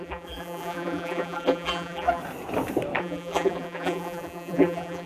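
Irregular light knocks and clatter over a steady background hiss.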